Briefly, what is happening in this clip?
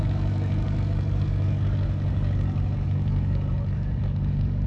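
Tractor engine idling steadily.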